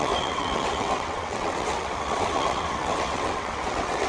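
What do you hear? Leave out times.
Mumbai Western Railway suburban local train running past along the platform.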